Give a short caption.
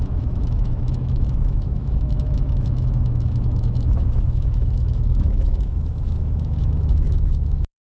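Car driving: a steady low road and engine rumble.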